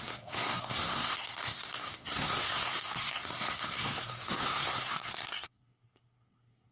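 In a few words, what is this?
bubble wrap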